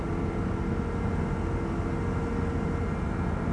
berlin: liberdastraße - the city, the country & me: construction site for a new supermarket
excavator disposing the debris of the demolished supermarket
the city, the country & me: march 6, 2012